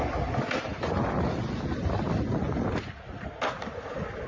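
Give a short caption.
Skateboard wheels rolling on concrete, with sharp clacks of the board striking the ground.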